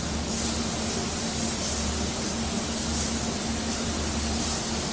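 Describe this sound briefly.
Air spray gun hissing steadily as it sprays a thinned, more transparent base-coat blend coat onto a car fender.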